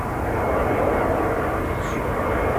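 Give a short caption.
Airbus A319-133's IAE V2500 turbofan engines on final approach to landing.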